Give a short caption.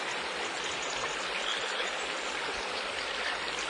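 Steady rushing of a flowing stream, even and unbroken, with a few faint short high chirps here and there.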